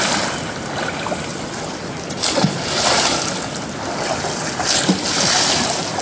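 River water running steadily, with a wooden pole slapping the water in pairs of sharp hits, twice, about two and a half seconds apart. This is the pole being beaten on the water to scare fish out of the rock caves toward a gill net.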